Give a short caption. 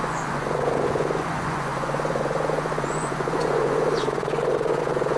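A chorus of frogs croaking, many overlapping calls swelling and fading continuously, over a steady low hum.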